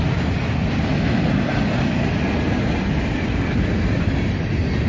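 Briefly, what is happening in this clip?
Freight cars of a CSX manifest train rolling past close by: a steady rumble of steel wheels on rail, with brief high-pitched wheel squeals now and then.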